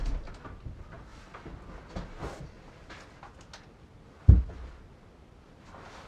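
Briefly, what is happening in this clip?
A door being opened and handled.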